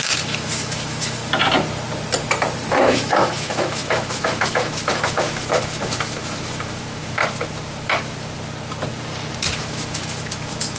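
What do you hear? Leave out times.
Handling noise on a workbench.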